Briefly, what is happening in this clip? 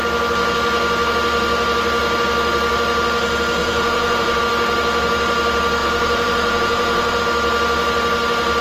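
Wood lathe running at a steady speed, a constant motor hum and whine over an even hiss, while sandpaper is held against the spinning resin-and-wood egg.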